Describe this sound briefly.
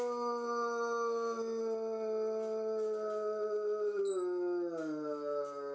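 Bloodhound howling while left alone at home.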